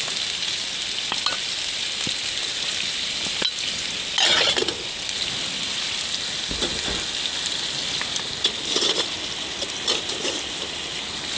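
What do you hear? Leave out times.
Steak sizzling in a frying pan on a wood stove: a steady hiss with scattered pops and crackles. A few louder clicks and knocks come through.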